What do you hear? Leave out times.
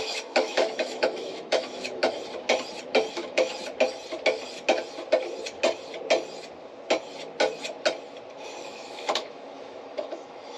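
Sharpening stone on a guided-angle sharpening kit stroked along a clamped carbon-steel knife blade, stone rasping on steel to sharpen the edge.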